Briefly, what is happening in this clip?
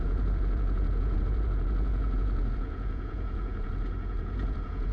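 Motorcycle engine running under way in city traffic, with a steady low rumble and road and wind noise.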